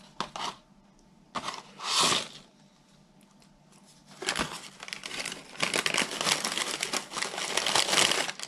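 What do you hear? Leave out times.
Burger King paper bag and paper fry carton crinkling and rustling as fries are shaken out onto a paper plate. A few short rustles come first.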